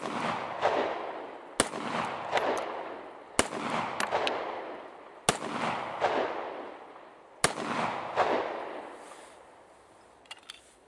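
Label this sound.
pistol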